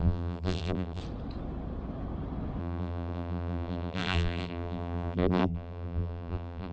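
Small clicks and knocks of pliers working a hook out of a bream's cheek, and a splash about five seconds in as the fish goes back into the water.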